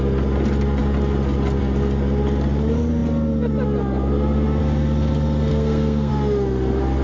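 Grasshopper zero-turn mower's engine running steadily under way, its pitch dipping and rising slightly a couple of times. The mower has been rebuilt after fire damage and is running again.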